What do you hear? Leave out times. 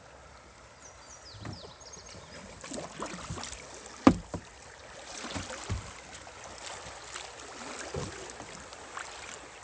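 Water sloshing and rushing around a kayak on a fast, muddy creek, with a few sharp knocks against the hull.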